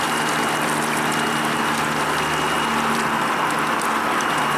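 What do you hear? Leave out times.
Small electric boat motor running with a steady low hum over a constant wash of water.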